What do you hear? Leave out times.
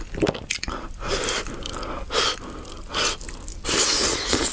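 Fresh orange juice being made from halved oranges, with juice dripping and trickling over ice. Later, close-miked eating sounds: chewing and wet mouth noises.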